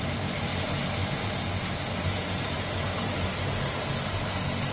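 Chicken frying in a wide pan under a glass lid: a steady sizzle, with a low steady hum underneath.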